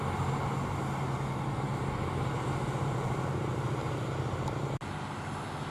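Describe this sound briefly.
Case IH Quadtrac 620 tracked tractor's diesel engine running under load as it pulls a Horsch Tiger disc cultivator through the soil, a steady drone of engine and working discs.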